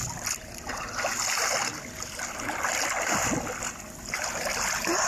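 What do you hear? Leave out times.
Splashing of a child swimming in shallow, calm sea water.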